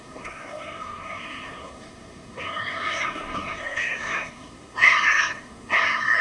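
A domestic cat meowing four times: two long, drawn-out meows, then two shorter, louder ones in quick succession near the end.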